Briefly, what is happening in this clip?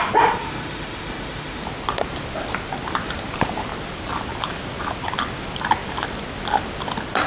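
Husky chewing a rib bone: irregular sharp clicks and cracks of teeth on bone.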